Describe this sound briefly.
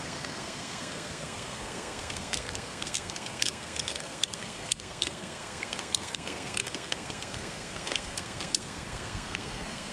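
Steady rushing noise throughout.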